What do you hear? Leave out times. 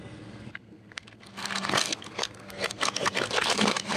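Car tyre crushing a pile of crunchy snack sticks.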